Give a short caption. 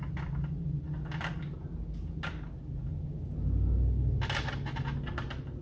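Plastic parts of an X-Shot Longshot foam-dart blaster being handled and tried together, giving irregular light clicks and taps with a few dull low bumps.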